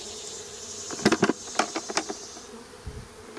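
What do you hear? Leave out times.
Honeybees buzzing steadily around an opened hive.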